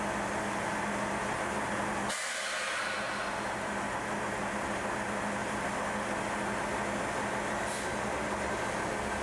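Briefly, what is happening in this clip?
Class 66 diesel locomotive's EMD two-stroke V12 engine running at close range, a steady hum.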